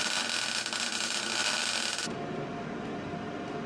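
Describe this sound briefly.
Electric arc welding on a steel axle housing.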